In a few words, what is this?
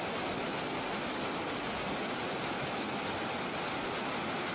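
ambient noise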